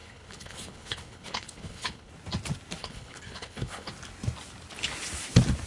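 German Shepherd puppies eating kibble from steel bowls: faint, scattered crunching and small clicks. A louder rustle of newspaper and a few soft thumps come about four and a half seconds in.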